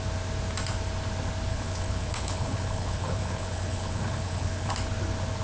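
Three separate sharp clicks at a computer, about a second and a half apart at first and then a longer gap, over a steady low hum and a faint steady tone.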